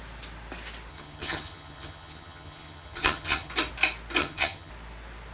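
Fanimation Huxley ceiling fan running on low in reverse, a faint steady hum. A little past two and a half seconds in comes a quick run of about six sharp clicks, roughly a quarter second apart.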